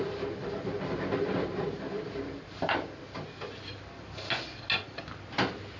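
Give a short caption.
Long thin wooden rolling pin rolling out dough on a countertop: a steady rumble of the pin going back and forth.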